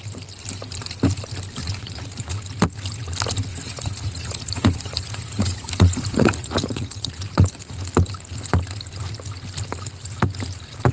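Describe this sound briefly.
Kayak paddling: a double-bladed paddle dipping into lake water, with irregular splashes and drips off the blades over a steady hiss.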